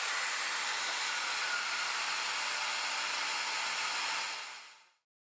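A steady, even hiss like rushing air, which fades out about four and a half seconds in.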